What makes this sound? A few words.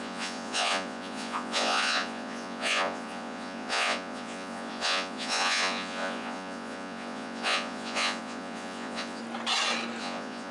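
spoon and skillet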